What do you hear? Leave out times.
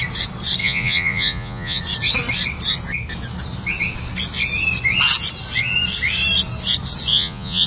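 Red-vented bulbul nestlings begging for food: rapid, high-pitched chirping repeated almost without pause, with a few short breaks.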